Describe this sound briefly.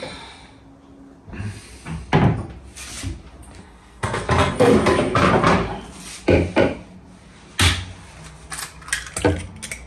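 Kitchen clatter.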